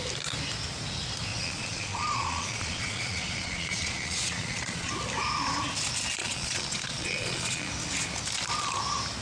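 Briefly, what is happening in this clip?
Cat eating dry kibble, crunching with sharp irregular clicks. Birds call repeatedly in the background.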